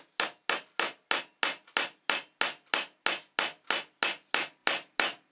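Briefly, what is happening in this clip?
Small hammer tapping a nail through a wooden disc into a wooden board.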